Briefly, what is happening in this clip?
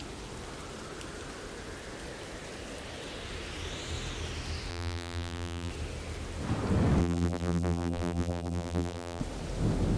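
Thunderstorm.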